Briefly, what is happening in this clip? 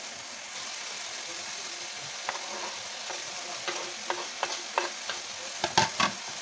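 Minced meat, onions and tomatoes sizzling in a frying pan with a steady hiss, stirred with a spoon.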